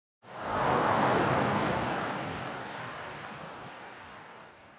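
A single ocean wave breaking on a beach: after a brief silence it crashes in suddenly about half a second in, then washes and fades out over about five seconds.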